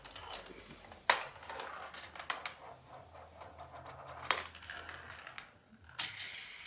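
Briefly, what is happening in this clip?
Marbles running through a GraviTrax marble run: a rolling rattle along the plastic rails and tracks, broken by many sharp clicks as the balls drop onto and knock against the track pieces.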